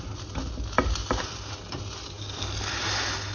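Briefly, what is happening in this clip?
Nonstick frying pan sizzling on the hob as oil and pancake batter hit the hot surface.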